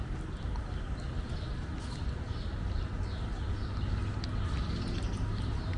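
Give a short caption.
A cat chewing wet cat food.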